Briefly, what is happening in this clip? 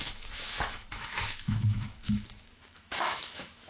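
Plastic shrink wrap and a foil trading-card pack crinkling and tearing as they are pulled off and opened by hand.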